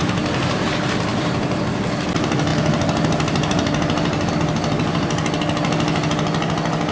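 Steady mechanical drone of a cruise ship's machinery running during a docking manoeuvre: a low hum with a fast, even pulsing rattle over it.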